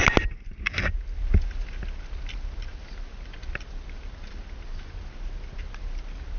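Footsteps crunching on gravel and loose scree, loudest in the first half-second with another short crunch about a second in, then faint irregular steps and clicks. A steady low rumble of wind on the microphone lies underneath.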